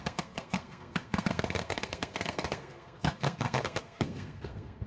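A string of firecrackers going off in rapid, irregular cracks, many a second. The cracks break off briefly about three seconds in, then a last dense run follows and dies away with a few scattered pops near the end.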